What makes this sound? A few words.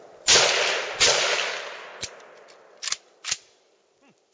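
rifle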